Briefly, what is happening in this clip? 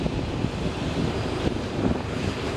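A VR train passing over a level crossing: a steady rumble with the clacking of its wheels over the rails.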